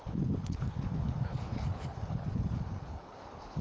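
Wind buffeting the camera microphone: an uneven low rumble that comes in gusts, with a few faint clicks, easing off near the end.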